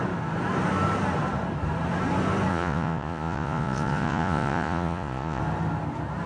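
Pickup truck engine running and revving up and down as the truck creeps forward under load, pulling on a rope that tips a large timber crane upright.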